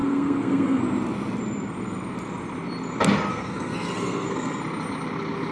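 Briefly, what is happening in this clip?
Rear-loading garbage truck close by, its diesel engine running loud, the revs dropping and climbing again as the hydraulic packer cycles, with a few sharp knocks of carts and metal.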